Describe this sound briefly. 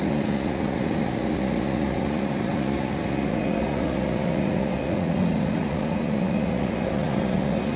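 Inside a C151 metro train coming to a halt.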